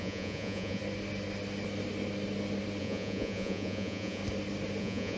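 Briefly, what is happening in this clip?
Samsung WF1702 front-loading washing machine running with its drum turning.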